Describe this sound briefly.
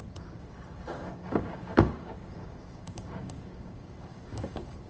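Scattered clicks and taps of a computer keyboard and mouse.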